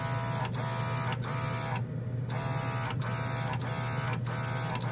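Small battery-powered mini air compressor running with a rhythmic pulsing of about three beats a second, while a Gaahleri Ace airbrush hisses as it sprays thick primer. The hiss breaks off for about half a second around two seconds in, as the trigger is let off.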